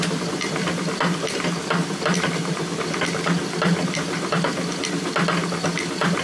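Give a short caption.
Spinning wheel running during long-draw spinning.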